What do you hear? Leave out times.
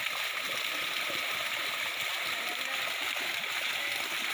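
Many fish thrashing and splashing in shallow water inside a drawn-in seine net, a steady, dense splashing with no pauses.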